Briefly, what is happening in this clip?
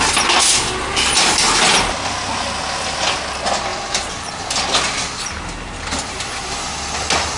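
Natural-gas Peterbilt 320 garbage truck with an automated side-loader arm working a curbside cart.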